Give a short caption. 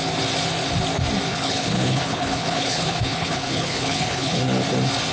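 Handling noise from the aluminium heatsink and circuit board of a power inverter being tilted on a workbench.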